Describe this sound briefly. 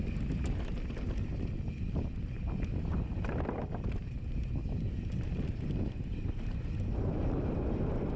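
Mountain bike descending a dirt trail at speed: wind buffeting the microphone, with tyres rolling over dirt and frequent clicks and rattles from the bike over bumps.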